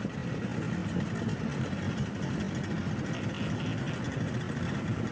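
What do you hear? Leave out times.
Several vintage Italian scooter engines running together in a loud, steady drone.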